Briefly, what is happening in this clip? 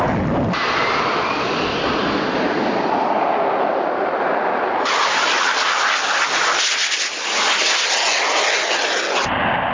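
Jet engine noise of F-35B fighters at high power during takeoff and hover.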